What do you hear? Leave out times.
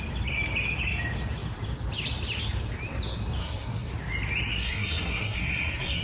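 Outdoor ambience: birds chirping over a steady low background rumble.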